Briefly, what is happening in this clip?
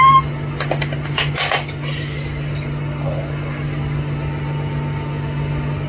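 Steady low hum of a wall-mounted air conditioner running.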